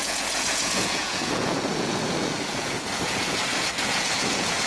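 Case IH Magnum 280 tractor's six-cylinder diesel engine running steadily, heard up close.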